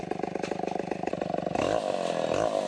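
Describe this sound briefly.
Stihl 070 two-stroke chainsaw ripping a log of ulin (Borneo ironwood) lengthwise at full throttle. The engine note sags and recovers again and again as the bar takes the load in the hard wood.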